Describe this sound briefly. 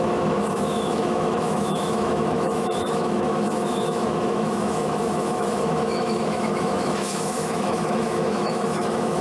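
Amada Brevis laser cutting machine running a cutting program: a steady machine hum with several held tones, broken by bursts of hissing that start and stop several times as the head cuts holes in the sheet-metal box.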